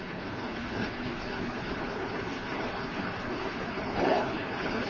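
JR West 223 series electric train running, heard from inside the front of the car: a steady rumble of wheels on rail, with a brief louder noise about four seconds in.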